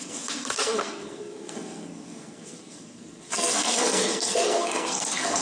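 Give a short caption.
Water poured from a mug into an empty aluminium cooking pot, splashing on the metal.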